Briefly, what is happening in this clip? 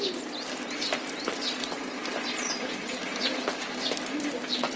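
Several birds calling: frequent short high chirps, with a few lower drawn-out notes, one of them falling in pitch.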